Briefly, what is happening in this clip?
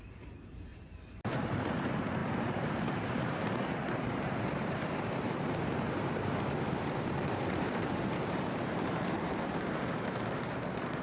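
Blast of the Beirut port explosion picked up on phone microphones.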